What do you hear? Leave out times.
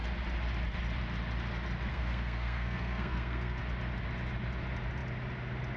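Steady cabin noise of a delivery van driving along a multi-lane road: a low engine drone under tyre and road noise.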